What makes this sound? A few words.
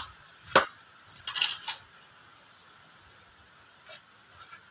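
wood chopping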